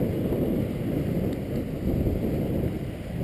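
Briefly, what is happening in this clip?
Wind buffeting the microphone: a loud low rumble that swells and dips.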